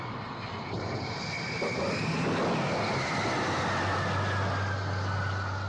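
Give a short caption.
Vought F-8 Crusader jet engines (Pratt & Whitney J57 turbojets) running at high power on a carrier flight deck, loud and steady.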